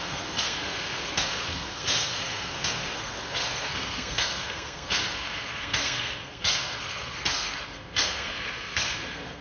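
Steam locomotive working slowly, its exhaust chuffing in even beats about every three quarters of a second, each a sharp hiss of steam that fades before the next.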